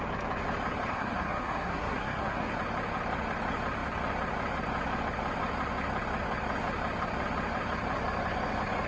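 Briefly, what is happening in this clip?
Big Cam Cummins inline-six diesel in a 1989 Peterbilt 379 idling steadily.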